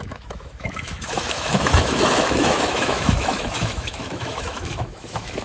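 Water and live trout pouring out of a tipped plastic barrel into a hole in the ice: a rush of splashing that builds about half a second in and eases off near the end, with a few low thumps.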